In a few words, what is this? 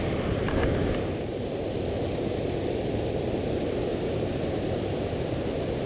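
spillway water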